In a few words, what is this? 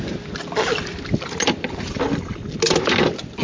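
boat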